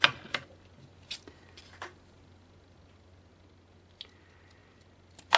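A few sharp clicks and taps as a pen and scissors are set down and picked up on a cutting mat, then a short snip of scissors cutting a thin strip of card stock near the end.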